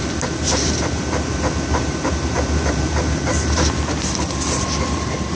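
Tandy Portable Disk Drive 2 formatting a floppy disk: faint, slow, regular ticking from the drive, about four ticks a second, with one sharp click under half a second in.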